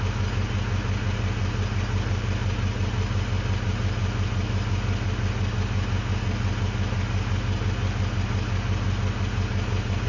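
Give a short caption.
1985 Ford Mustang GT's 5.0-litre V8 idling steadily through its stock exhaust, with an even low pulsing rumble, while warming up after a cold start.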